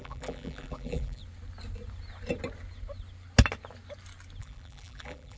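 Wheelbarrow of rocks being set down and unloaded, with small knocks of stone and barrow, and one sharp, loud knock of stone about three and a half seconds in. Chickens cluck in the background.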